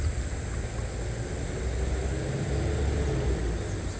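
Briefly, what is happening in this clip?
A shallow stream running over rocks, with wind rumbling on the microphone.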